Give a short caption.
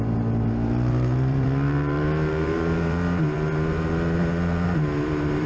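Onboard sound of the FR450GP's single-cylinder racing engine at race pace, climbing in pitch through the gears with several sudden drops at the upshifts, and falling away a few times as it slows for corners.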